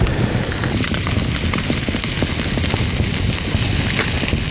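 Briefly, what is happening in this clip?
Trout frying in a skillet over an open wood campfire.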